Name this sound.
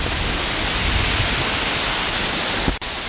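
rain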